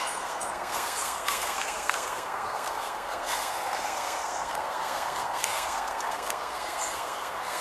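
Footsteps of a person walking on a dirt path, with irregular faint steps over a steady rushing sound from a fast-flowing brook alongside.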